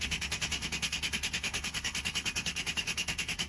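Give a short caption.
Air-over-hydraulic pump running with a fast, even pulsing, driving the hydraulic cylinder that presses a new cab bushing into its bracket.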